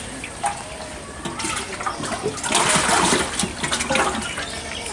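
Water sloshing and splashing in a metal pot in a few irregular bursts as hands work in it.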